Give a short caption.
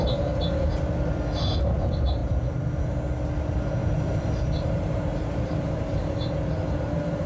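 Freight train heard from the locomotive cab while running: a steady low rumble with two steady hum tones, and a few light clicks and ticks.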